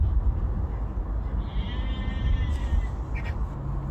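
A single drawn-out animal call lasting about a second and a half, midway through, over a steady low rumble.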